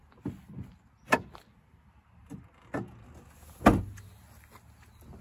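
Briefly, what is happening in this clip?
Scattered light knocks and clicks of handling at a van's rear storage compartment.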